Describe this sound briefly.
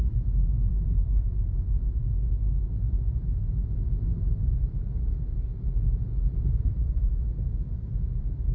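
Car driving steadily on a highway, heard from inside the cabin: an even, low rumble of engine and road noise.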